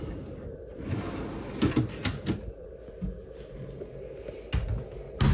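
Pull-out pantry drawers being handled, with a few light knocks and clicks about two seconds in, then the cabinet door swung shut with a louder knock near the end.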